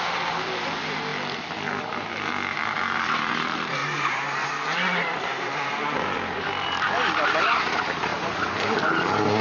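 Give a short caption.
Rally car engines at racing speed passing one after another, the pitch climbing as each revs out and dropping at gear changes and lifts.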